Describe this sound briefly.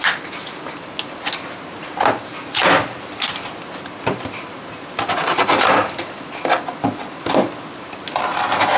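A kitchen knife cutting a firm root vegetable into chunks on a plastic cutting board.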